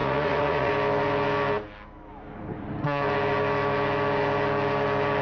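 SS Seabreeze's funnel-mounted steam whistle blowing a long, steady blast that stops about one and a half seconds in, then a second long blast starting about a second later.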